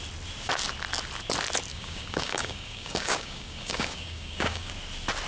Soundscapes > Other
Footsteps on Gravel Outside near lake. NSW, Australia
Outside, Gravel, Footsteps